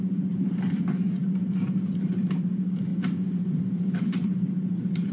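A steady low machine hum, with scattered light rustles and taps as a cardboard box is opened and the things inside are handled.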